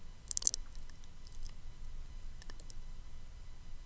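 A few faint clicks over a low steady hum, the clearest cluster of clicks about half a second in.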